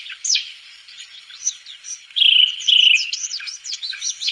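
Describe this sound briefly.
Songbirds singing and chirping, with quick repeated trills and short calls from several birds overlapping.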